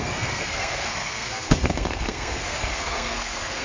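Aerial fireworks display: a steady rumble and crackle of shells bursting, with one sharp bang about one and a half seconds in and a few smaller pops.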